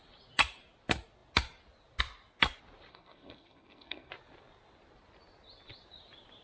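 An axe chopping at a wooden stick: five sharp knocks about half a second apart, then a few fainter taps.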